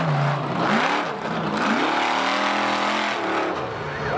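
Lifted mud-bog pickup truck's engine revving hard, its pitch climbing and dropping about four times as the truck churns through the mud pit.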